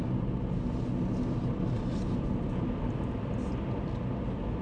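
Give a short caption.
Car engine and road noise heard from inside the cabin while driving along at a steady pace, a continuous low rumble.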